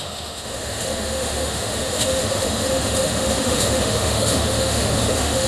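Tractor-driven paddy thresher running steadily while rice sheaves are fed in: a continuous low machine hum with a steady mid-pitched whine.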